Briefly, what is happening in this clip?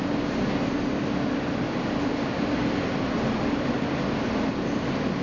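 R160 subway car standing at the platform with its doors open: a steady hum from its onboard equipment.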